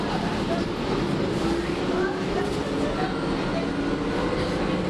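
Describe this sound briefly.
2011 Gillig Advantage transit bus heard from inside the passenger cabin, pulling away.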